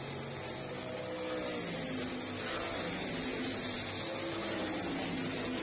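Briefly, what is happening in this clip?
Several race car engines running at once, their pitches rising and falling as the cars accelerate and back off around the track.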